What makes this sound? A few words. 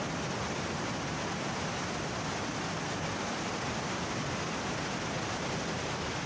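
waterfall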